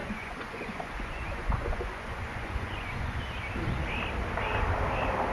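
Fishing reel working while a small northern pike is played in: a short sharp click at the start, then from about halfway a steady whirr with a short squeak about twice a second.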